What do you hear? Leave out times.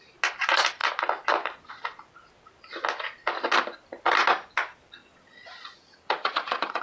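A hand screwdriver turning Phillips-head screws into a chair's metal mounting brackets, as screws are tightened down. It makes irregular short clicks, clinks and rattles of metal on metal, with a few brief scraping rustles.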